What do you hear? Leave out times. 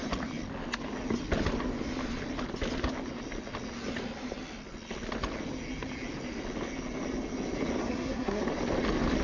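Mountain bike ridden down a dirt trail: knobby tyres rolling over dirt and roots, with the bike rattling and clattering continuously over the bumps.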